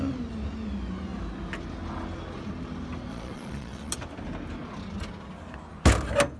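The F-550's 6.7 Power Stroke diesel engine running, its drone dropping in pitch just after the start and then running steadier and lower. About six seconds in, two loud bangs close together sound as a service-body compartment door is shut.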